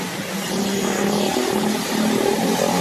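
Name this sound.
engine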